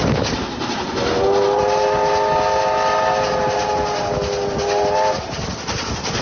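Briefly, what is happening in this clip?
Steam trains running side by side at speed, a steady rush of wheel and rail noise.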